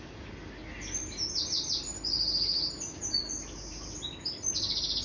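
Small birds chirping in quick, high-pitched trills from a television's speakers. The trills start about a second in and come in several runs with short gaps.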